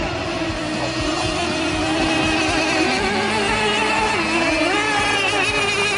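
Several radio-controlled racing boats' small OS two-stroke outboard engines running at high revs, their pitch wavering and shifting as the boats turn and pass, getting louder about one and a half seconds in.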